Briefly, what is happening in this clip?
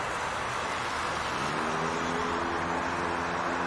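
City street traffic: car engines running and vehicles passing over steady road noise.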